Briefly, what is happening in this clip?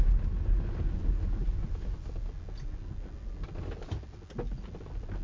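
Cabin noise inside a Reva G-Wiz electric car on the move.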